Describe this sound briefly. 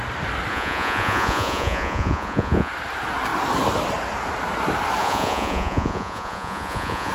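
Cars passing one after another in the lane beside the sidewalk, tyre and engine noise swelling and fading several times, with some wind rumbling on the microphone.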